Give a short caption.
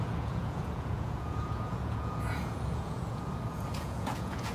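A steady low hum runs throughout.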